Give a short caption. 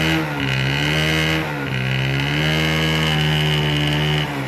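TVS Victor 3-valve single-cylinder four-stroke motorcycle engine, heard close at the silencer outlet, revved up and down.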